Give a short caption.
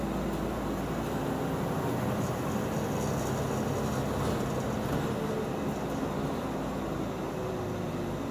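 Scania East Lancs OmniDekka double-decker bus heard from inside the passenger saloon while under way: a steady engine and driveline drone with whining tones that glide up and down.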